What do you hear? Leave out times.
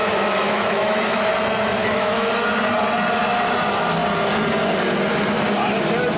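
A pack of WISSOTA Mod Four race cars' four-cylinder engines running hard together, a steady loud drone of several engines whose pitches rise and fall as the cars accelerate and lift.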